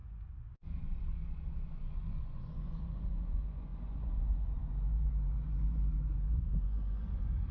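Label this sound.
rubbing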